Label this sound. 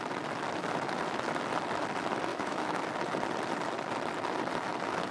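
rain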